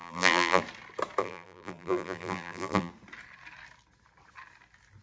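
Scattered sharp clicks and knocks of objects being handled close to the microphone, with a short rustle about half a second in. The sounds die away after about three seconds.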